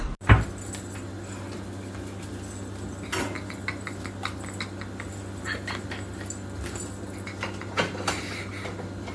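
A dog play-wrestling with a cat on carpet: scattered light clicks and jingles, typical of the dog's collar tags, over a steady low hum. There is one loud thump about half a second in.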